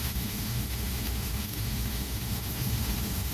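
Breadcrumbed fish fillets (Breaksea cod and King George whiting) sizzling steadily in hot oil in a frying pan.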